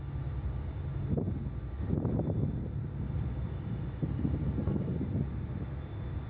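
Steady low rumble of a ship's engine, with wind gusting on the microphone now and then.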